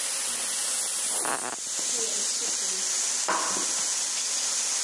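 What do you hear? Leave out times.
Steady sizzling hiss of food cooking on a tabletop Korean barbecue grill.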